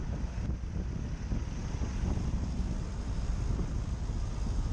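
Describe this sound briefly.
Motorcycle riding slowly through city traffic, heard from a camera mounted on the bike: a steady low rumble of engine and wind on the microphone, with traffic noise around it.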